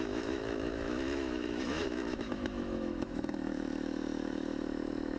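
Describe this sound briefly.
1975 Yamaha DT400B's single-cylinder two-stroke engine running under load off-road, its pitch rising and falling with the throttle.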